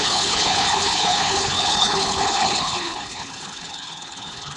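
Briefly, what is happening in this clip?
Massey Ferguson 385 diesel tractor engine working hard under load as it pushes sand with its front blade.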